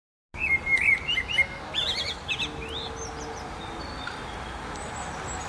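Songbird chirping: a quick run of short, rising and falling chirps over the first few seconds, then steady faint outdoor background noise. The sound starts suddenly about half a second in.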